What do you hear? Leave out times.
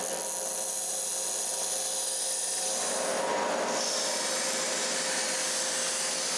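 Mastercraft benchtop narrow-belt sander running steadily while the edges of a carved wooden plaque are pressed against the belt and sanded smooth.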